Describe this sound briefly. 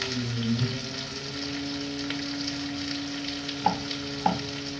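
Sliced tomatoes sizzling and crackling in a frying pan.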